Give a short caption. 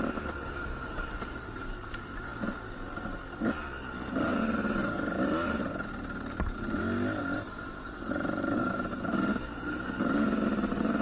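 Two-stroke dirt bike engine revving up and easing off in repeated stretches while riding a trail, with a few sharp knocks from the bike over rough ground.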